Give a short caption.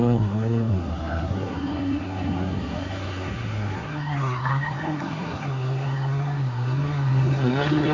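Off-road 4x4 jeep engine running steadily and revving up and down on a muddy stream-crossing track.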